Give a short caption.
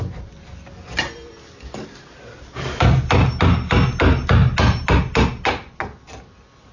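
Hand tools cutting wood: a plane, a flush-cut saw and a chisel, in long runs of fast, even strokes with short pauses.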